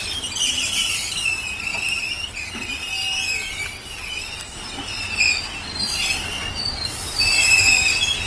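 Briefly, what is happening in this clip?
Freight train of covered hopper wagons rolling past, its steel wheels squealing against the rails in shifting high-pitched tones over a low rolling rumble.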